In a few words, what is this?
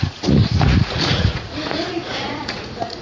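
thumps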